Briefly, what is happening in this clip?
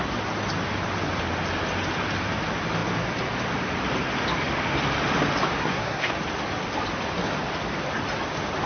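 Steady rain falling.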